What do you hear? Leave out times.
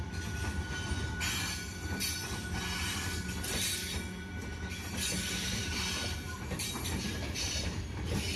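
A WAG-12B electric freight locomotive and its train of covered goods wagons rolling past at speed: a steady heavy rumble with irregular clacks of wheels over the rail joints.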